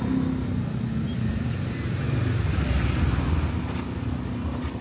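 A motor vehicle's engine running close by, a steady low rumble with a held engine tone in the first second or so, amid street traffic.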